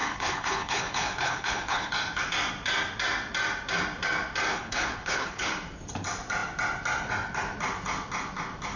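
Rapid, even percussive knocking, about five strokes a second, with a short break about six seconds in.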